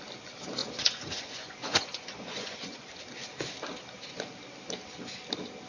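A person chewing food with the mouth closed: soft, irregular wet smacks and small clicks, with one sharper click about one and a half seconds in.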